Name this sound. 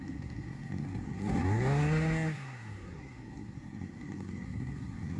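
brush cutter engine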